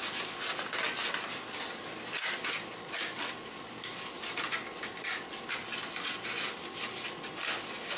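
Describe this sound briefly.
Hand scissors snipping through printer paper, cutting out a shape: a long run of short, irregular snips with the paper rustling as it is turned.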